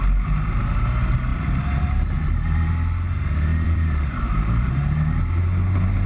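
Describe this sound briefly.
Motorcycle engine running while riding, over steady wind and road noise.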